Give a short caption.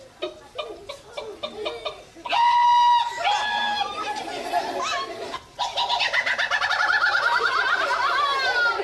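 Soundtrack of a video played back in a lecture hall: children and adults shouting, calling and laughing.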